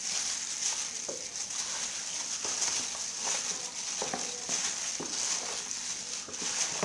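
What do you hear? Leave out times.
Raw chicken drumsticks being tossed by hand in marinade in a plastic basin: thin plastic food gloves crinkle, and the wet meat squelches and knocks against the basin in irregular handling noises. A steady high hiss runs underneath.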